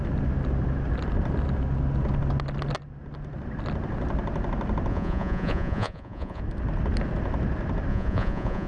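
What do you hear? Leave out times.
Jeep Wrangler driving over a rough dirt trail: the engine runs under continuous crunching and scraping of tyres on rocks and gravel, with many knocks and rattles and a few sudden brief dips in the noise.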